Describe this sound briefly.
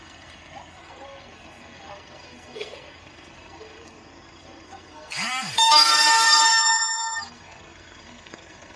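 Roadside vehicle noise.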